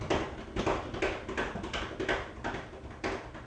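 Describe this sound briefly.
Someone drumming by hand on a hard surface.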